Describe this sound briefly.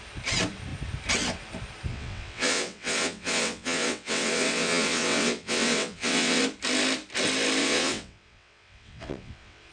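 Cordless drill driving into a thick block of wood: a few short bursts.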